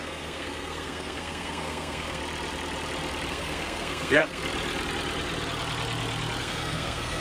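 Ford Fiesta engine idling steadily under an open bonnet, running really well shortly after its first start as a salvage car.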